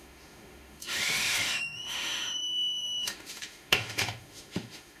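Small power drill running in two short bursts, the first speeding up and slowing, the second at a steady pitch. A few sharp metallic clicks and knocks follow as parts are handled.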